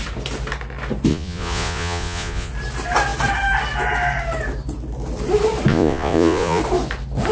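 A rooster crowing once, starting about two and a half seconds in and lasting over a second, slightly falling at the end, over a steady low hum.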